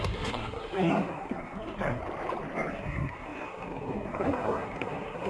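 Swollen, fast creek water rushing and splashing against a person wading through it chest-deep, with a louder surge about a second in.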